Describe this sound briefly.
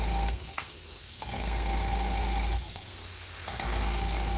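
Airbrush spraying paint in repeated passes.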